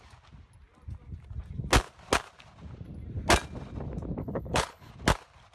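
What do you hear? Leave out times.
Caracal C 9mm pistol firing a stage string.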